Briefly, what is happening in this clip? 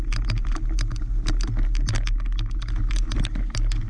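Mountain bike riding over dirt singletrack, heard from the bike itself: a steady low rumble of wind on the microphone and tyres on the trail, under a constant clatter and rattle as the bike goes over bumps, roots and leaves.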